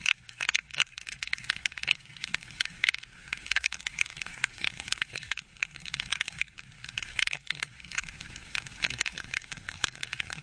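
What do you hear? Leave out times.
Heavy rain, with raindrops hitting the camera in a dense, continuous crackle of sharp clicks, over wind and road noise from a motorcycle riding through it.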